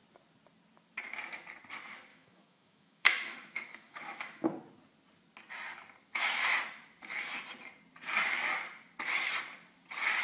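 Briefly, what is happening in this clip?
Walnut-shell halves slid and shuffled across a wooden tabletop: a series of short scraping rubs, with a couple of sharp taps as shells are set down.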